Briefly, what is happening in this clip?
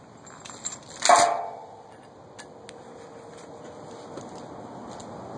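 A run of sharp clicks, rattles and jingles from riding gear and keys being handled. After a short lull comes a long fabric rustle that swells and falls as a motorcycle cover is pulled off the bike. The engine is not running.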